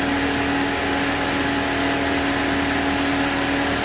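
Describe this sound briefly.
Volvo XC90 electric radiator cooling fan running under PWM control: a steady motor hum with a rush of air.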